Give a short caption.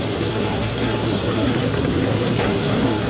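Truck engine idling steadily, with a few light clicks and knocks over it.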